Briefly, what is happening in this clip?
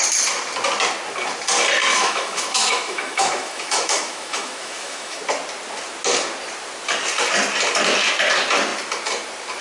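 Light metallic clicks and scrapes of needle-nose pliers bending copper wires onto the screw terminals of a GFI receptacle. They come in irregular clusters, with a few sharper single ticks.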